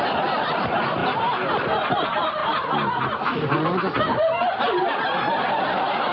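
Studio audience laughing and chuckling, many voices at once.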